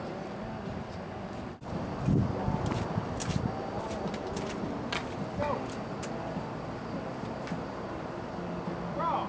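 Indistinct voices of several people talking in the background outdoors, too unclear for words. A single dull thump comes just under two and a half seconds in, with a few light clicks later.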